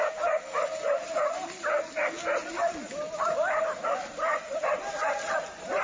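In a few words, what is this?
crowd shouting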